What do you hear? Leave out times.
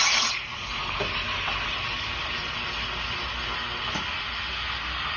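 Espresso machine steam wand steaming milk in a stainless steel pitcher for a latte.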